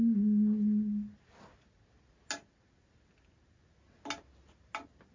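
A woman humming a steady held note for about a second and a half, stepping slightly down in pitch, as she checks her starting note before a vocal take. Then three sharp clicks, spread over the next few seconds.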